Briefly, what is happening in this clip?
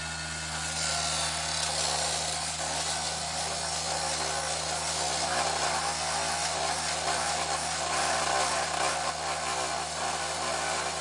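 Abrasive rail saw running at speed, its cut-off wheel grinding through a steel rail with a harsh, hissing grind.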